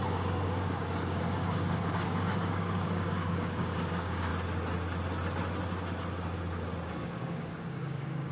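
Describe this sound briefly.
Large crawler bulldozers' heavy diesel engines running steadily under load, with other mining machines working in the first part.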